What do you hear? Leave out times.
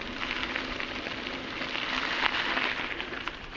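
Mountain bike tyres rolling over a dirt trail covered in dry fallen leaves: a dense noise of many small ticks that swells and fades several times as the bike speeds up and slows.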